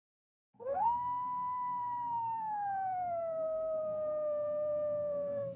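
A single long canine howl starting about half a second in: it rises quickly, holds its pitch, then slides slowly downward until it stops, over a low background rumble.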